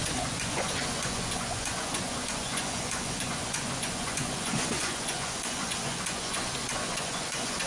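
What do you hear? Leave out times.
Mechanical German striking clock movement, only its time train fitted, ticking faintly and evenly as its pendulum swings; it is running much better now that a rough pinion's leaves have been smoothed.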